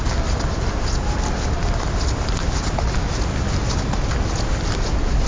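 Footsteps crunching on a gravel path, with wind rumbling on the microphone.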